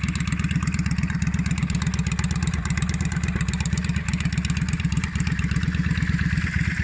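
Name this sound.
motorcycle engine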